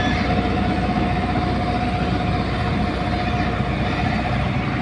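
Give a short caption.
Caterpillar motor grader working: its diesel engine runs steadily under load while the blade scrapes through soil.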